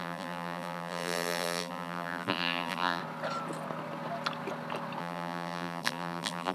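Close-miked chewing of chili-dusted green mango slices: scattered short clicks and mouth smacks, with a brief rustle about one and a half seconds in. A steady low hum runs underneath.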